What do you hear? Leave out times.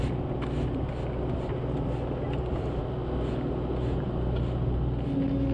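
Engine of a farm machine running steadily while sweeping out a concrete bunker silo.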